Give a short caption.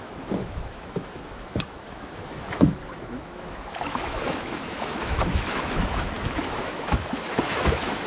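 Fast, high river water rushing and splashing against a canoe's hull while it is paddled downstream, with wind on the microphone.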